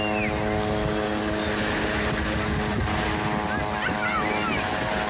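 A steady engine drone, holding one even pitch, over a low wash of beach noise and distant voices, with a few short bumps, the strongest about halfway through.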